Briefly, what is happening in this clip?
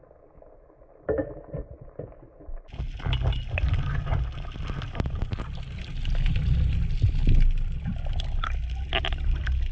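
Underwater audio of a diving camera: muffled water noise against the housing with a low rumble and scattered clicks and knocks.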